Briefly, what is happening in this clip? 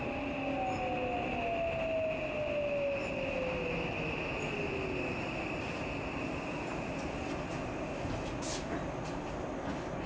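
Odakyu 5000 series electric train heard from inside the passenger car, running with steady wheel and rail noise.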